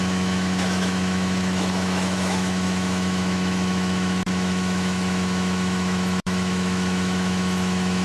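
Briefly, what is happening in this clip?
Engine-driven oil-spill vacuum unit running steadily at one even pitch.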